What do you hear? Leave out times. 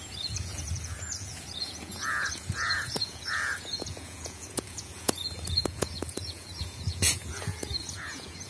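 Outdoor flock ambience of sheep and goats, with a few short bleats and birds chirping throughout.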